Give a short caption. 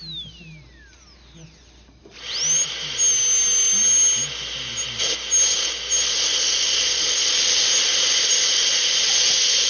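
High-speed dental handpiece whining at a steady high pitch over a hiss of water spray as it cuts tooth.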